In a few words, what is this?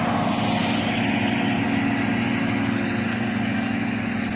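windrower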